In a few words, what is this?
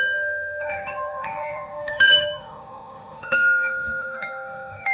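wind chime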